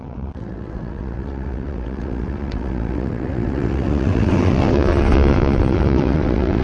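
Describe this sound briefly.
A box truck driving past close by.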